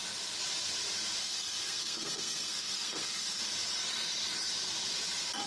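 Beef pieces sizzling steadily in hot oil as the meat releases its water. A few faint knocks sound partway through, and a sharper click comes near the end.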